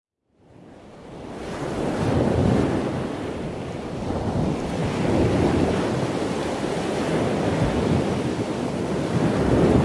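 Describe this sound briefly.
Ocean surf with wind.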